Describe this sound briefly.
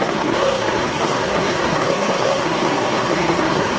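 SUMMIT TLR 106 radial arm drill running: a steady mechanical whir with a constant hum from its motor and gear train.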